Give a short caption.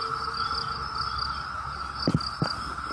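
Chorus of 17-year periodical cicadas: a steady, unbroken drone.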